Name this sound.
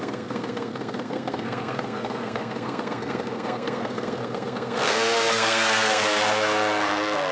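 motorcycle engine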